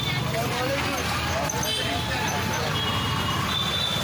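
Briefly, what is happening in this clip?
Busy street ambience: steady traffic noise with short vehicle horn toots sounding again and again, over people talking in the background.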